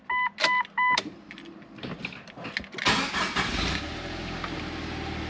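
Jeep Cherokee XJ's dashboard warning chime beeps rapidly, about four beeps a second, for nearly two seconds. A few clicks follow. About halfway through, the 2.5-litre four-cylinder engine cranks briefly and catches at once, then settles into a steady idle; it starts without hesitating on its newly fitted Accel ignition coil.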